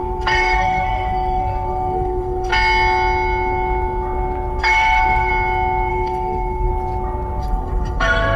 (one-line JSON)
{"description": "Loreta has one of the best known carillion bells in Prague. At 7pm though it takes a rest and merely strikes the hour.", "latitude": "50.09", "longitude": "14.39", "altitude": "278", "timezone": "Europe/Berlin"}